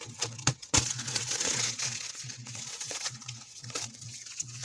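Plastic shrink-wrap crinkling and tearing as it is pulled off a DVD case, with many sharp crackles and a busy stretch about a second in.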